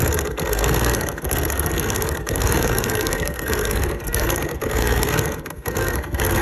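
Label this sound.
sewing machine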